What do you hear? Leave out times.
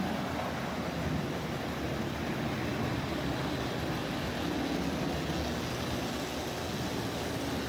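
Marx O27 electric toy train running on tubular three-rail track: a steady, even noise of its motor and wheels rolling on the rails.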